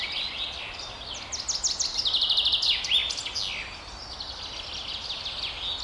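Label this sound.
songbird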